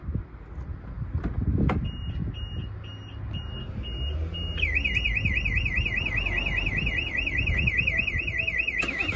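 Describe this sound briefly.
Starline S96 aftermarket car alarm going off after the door lock is picked: a few short high beeps.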